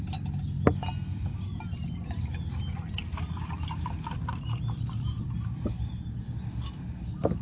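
Milk glugging and splashing as it is poured from a carton into a stainless steel mug, with sharp knocks of the carton and cup, the loudest about half a second in and another near the end. A steady low hum runs underneath.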